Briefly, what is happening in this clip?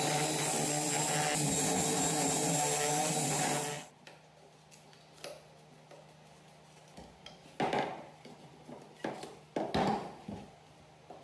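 Cordless drill boring holes through green bamboo stalks.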